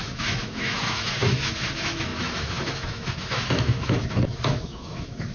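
Sponge and cloth rubbing and wiping cleaning foam off a glass gas hob, a faint scrubbing sound. A few light knocks come between about three and a half and four and a half seconds in.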